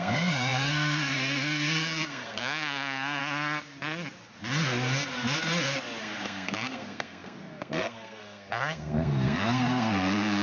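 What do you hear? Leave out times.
Dirt bike engine revving up and down over and over as it is ridden, its pitch climbing and dropping with throttle and gear changes.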